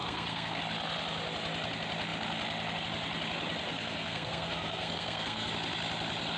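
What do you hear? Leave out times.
Bell UH-1 Huey helicopter running on the ground with its rotors turning: a steady, rapid blade chop over a steady engine hum.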